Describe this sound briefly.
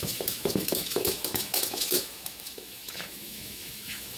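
A miniature schnauzer scuffling at a slippered foot in play.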